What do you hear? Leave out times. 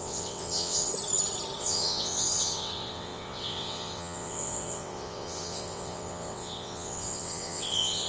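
A faint, continuous chorus of high-pitched bird chirps and rapid insect trills.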